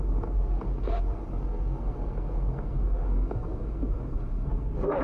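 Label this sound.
windscreen wiper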